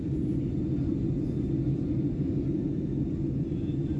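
Jet airliner cabin noise heard from a window seat: a loud, steady low rumble of the engines and rushing air.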